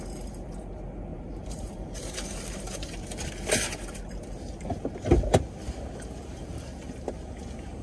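Steady low rumble in a car's cabin, with a sharp thump about five seconds in as the driver's door is opened.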